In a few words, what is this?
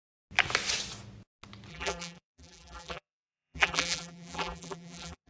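paper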